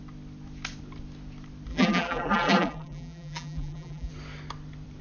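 Handling noises from over-ear headphones and a small portable player: a few light clicks and about a second of rustling near the middle, over a steady low electrical hum.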